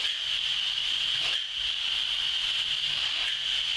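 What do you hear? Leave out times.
Spray foam gun spraying two-component polyurethane foam insulation: a loud, steady hiss with a fine crackling, rattling texture and a few short dips. A few dull low thuds sound now and then.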